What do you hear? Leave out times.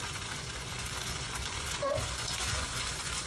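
Flat rice noodles sizzling and frying in a hot steel wok as they are stir-fried, with a metal utensil clanking and scraping against the wok now and then.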